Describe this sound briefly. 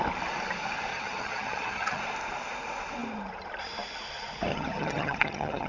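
Scuba breathing heard underwater through a camera housing.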